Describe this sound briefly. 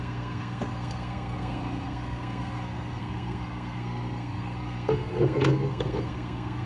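A steady low mechanical hum.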